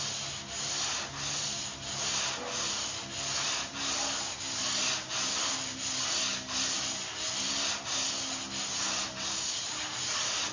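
Hand sanding of body filler on a car door, sandpaper on a sanding block scraping back and forth in quick, even strokes, about two a second.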